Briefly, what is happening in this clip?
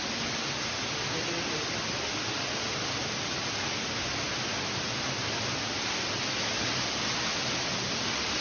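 Cave waterfall: water pouring in many streams from the rock overhead and splashing into a pool below, a steady, even rush.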